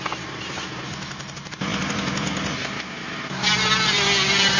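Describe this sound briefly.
Power tools running on timber, in short cut-together shots.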